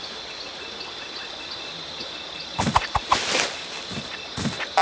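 Night jungle ambience: a steady high insect trill with short chirps repeating at an even pace. From about two and a half seconds in come a few short rustling knocks, and near the end a brief high squeaky call.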